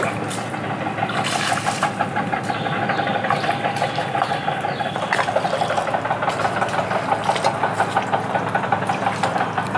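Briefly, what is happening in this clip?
Bare feet squelching and splashing through wet mangrove mud, with a few sharp knocks, over a steady, rapid pulsing buzz.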